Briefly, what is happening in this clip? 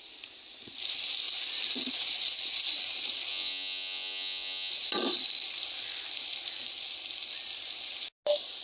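Finely chopped onions sizzling as they fry in ghee in an aluminium pot, with a steady high hiss. A wooden spatula stirring them knocks against the pot a few times.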